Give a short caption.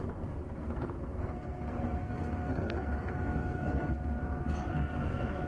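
Mont Blanc Express train running, heard from inside the passenger carriage: a steady low rumble of wheels on track.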